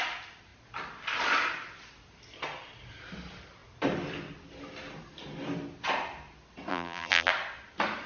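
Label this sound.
plastering trowel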